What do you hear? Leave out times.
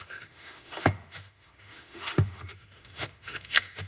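Hand-tool work on a rusty steel car pedal box: a wrench scraping and clinking against bolts, with several sharp metal knocks and clatters as parts and loose bolts are handled.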